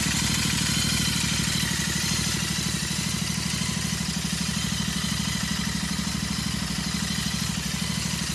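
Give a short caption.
Royal Enfield Continental GT 650's 648 cc parallel-twin engine, breathing through an aftermarket slip-on exhaust.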